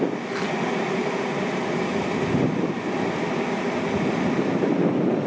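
Airbus A319-112's CFM56 jet engines running as the airliner touches down and rolls out on the runway: a steady rushing roar.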